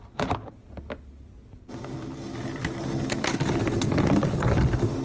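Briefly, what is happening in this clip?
Sharp clicks and rattles of plastic fruit containers being handled.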